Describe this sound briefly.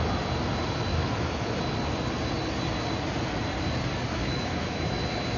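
Blown film co-extrusion line running: a steady rushing noise of the cooling-air blower and drive motors, with a thin high whine.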